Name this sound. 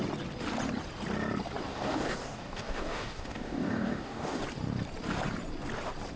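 bison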